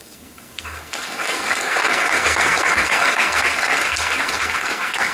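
Audience applauding. The clapping starts about half a second in, grows fuller, then thins out near the end.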